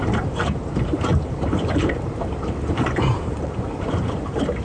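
Water slapping and lapping against the hull of a small moored fishing boat, with irregular short knocks and splashes, over wind rumbling on the microphone.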